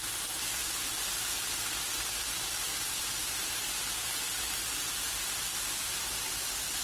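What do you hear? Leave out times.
Slices of beef sizzling steadily on a hot tabletop grill plate.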